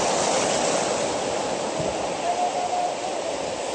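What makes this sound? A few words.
sea waves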